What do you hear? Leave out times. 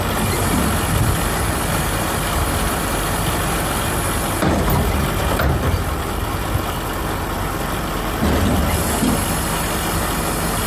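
An engine idling steadily.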